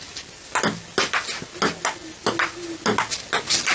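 Table tennis rally: a ping-pong ball clicking off the paddles and the table, a faint, quick, irregular run of sharp taps starting just under a second in.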